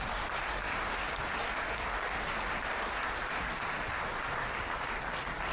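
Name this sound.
applause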